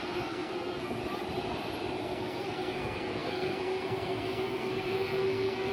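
Steady jet noise from a Boeing 737-400 freighter during pushback, with a steady whine that grows slightly louder near the end.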